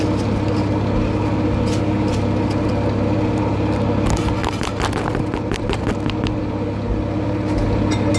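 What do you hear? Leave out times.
Steady low machine hum.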